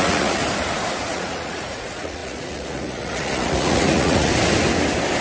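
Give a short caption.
Small waves breaking and washing up a sand-and-shingle beach.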